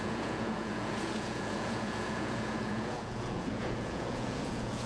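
Refrigeration machinery running with a steady hum and a faint constant whine; the low tone weakens slightly about two and a half seconds in.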